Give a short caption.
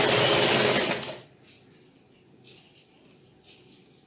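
Electric sewing machine stitching fabric at a fast, steady run.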